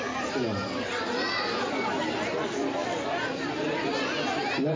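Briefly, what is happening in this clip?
Crowd chatter: many voices talking over one another, with no single voice standing out.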